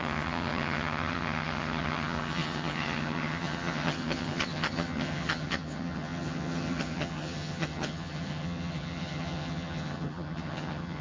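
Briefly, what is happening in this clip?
Tatra trams running along their track, with the wheels sending out scattered sharp clicks and clanks over the rails, against steady road traffic noise.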